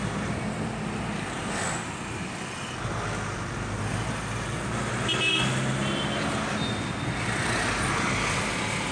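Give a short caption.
Steady road-traffic noise heard from inside a car in slow, congested traffic, with passing buses and cars.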